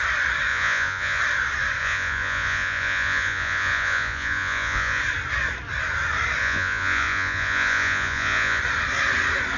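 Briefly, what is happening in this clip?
A large flock of birds in the treetops calling all at once, a steady unbroken din of many overlapping calls.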